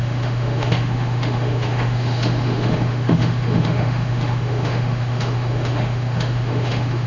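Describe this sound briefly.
Wooden gears and mechanism of a hand-cranked Brew Tipper beer-pouring machine, ticking in a regular rhythm as the handwheel is turned to tip the bottle.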